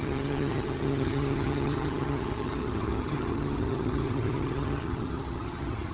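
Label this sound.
engine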